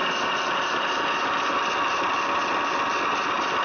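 Peg Perego Super Gaucho ride-on's electric drive motors and gearboxes running at speed, spinning the rear wheels with no load: a steady whine with a fast, even pulsing.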